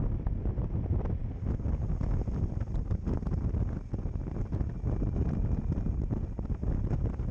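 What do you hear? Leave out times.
Wind rushing and buffeting over the microphone of a moving Yamaha Super Tenere XT1200ES motorcycle, with the bike's engine running underneath.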